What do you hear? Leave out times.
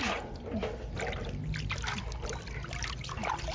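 Water splashing and trickling in a large metal basin as a baby monkey paddles through it and a cupped hand lets water pour back in, in small irregular splashes.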